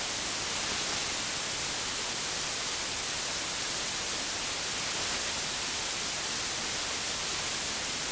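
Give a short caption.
Loud, steady static hiss, even and unbroken, heaviest in the high end, masking any sound of the scene.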